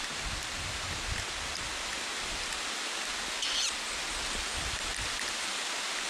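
Steady rain falling on foliage, a continuous even hiss, with a brief higher sound about three and a half seconds in.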